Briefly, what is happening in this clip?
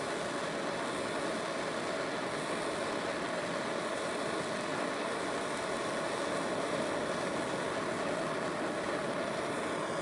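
Handheld gas blowtorch burning with a steady hissing rush as its flame is held on a steel crankshaft web to burn out epoxy.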